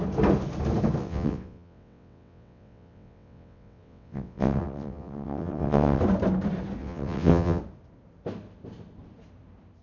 Recycle plastic blue trash bin pulling dragging edlarez vsnr
Recycle plastic big blue trash bin, pulling, dragging, edlarez vsnr
bin, dragging, garbage, pull, push, recycle, recycling, trash-bin, trashcan